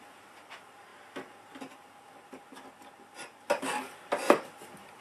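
Mac Pro memory riser card being slid back into its metal memory cage: light scrapes and clicks, then a few louder short scraping strokes about four and five seconds in as it goes home.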